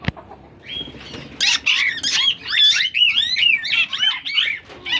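Parakeets calling in a fast run of shrill, rising-and-falling squawks that start about a second in and keep going; a single sharp click just before.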